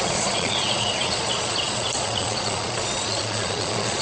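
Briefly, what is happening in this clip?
Steady high-pitched insect chorus.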